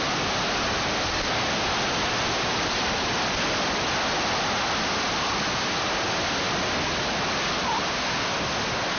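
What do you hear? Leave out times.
Loud, steady rushing roar of a radio-controlled model jet in flight, picked up by a camera mounted on board: engine noise and airflow over the microphone.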